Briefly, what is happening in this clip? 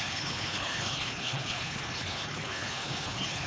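Small birds chirping and tweeting in many short high calls, scattered irregularly, over a steady low background hum.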